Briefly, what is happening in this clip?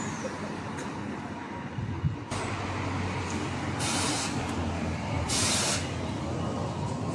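Battery-electric Volvo BZL double-decker bus with MCV body at the stop and pulling away.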